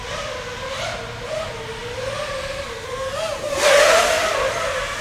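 Emax Buzz FPV quadcopter's motors and propellers whining, the pitch wavering up and down with the throttle. About four seconds in, the whine swells into a loud rushing buzz, then eases off.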